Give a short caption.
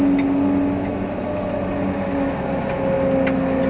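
Cat 385C excavator's diesel engine and hydraulic pumps running under load, heard from inside the cab, a steady whine that dips and rises in pitch as the machine digs and swings.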